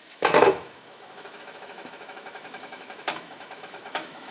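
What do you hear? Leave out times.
Spanish omelette of potatoes and egg sizzling in olive oil in a lidded frying pan, with a fast even pulsing and a few sharp ticks.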